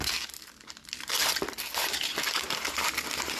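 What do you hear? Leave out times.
Foil booster-pack wrappers crinkling and rustling as a handful of packs is pulled out of a cardboard display box and handled.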